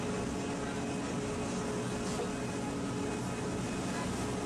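Cog railway train running, heard from inside the passenger car: a steady drone of engine and running gear with a constant hum and low rumble.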